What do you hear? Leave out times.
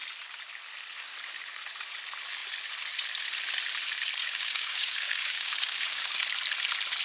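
Water of a small garden stream running and splashing over stones.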